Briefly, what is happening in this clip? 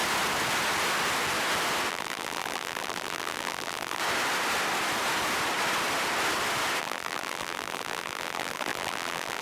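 A long string of firecrackers going off in a loud, continuous, dense crackle.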